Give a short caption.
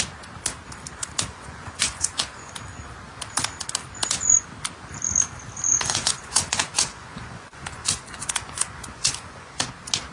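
Wood fire crackling in a ceremonial fire pit.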